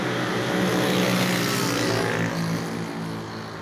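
Road vehicle engine hum with tyre and road noise on a highway. The noise swells over the first two seconds, then fades away.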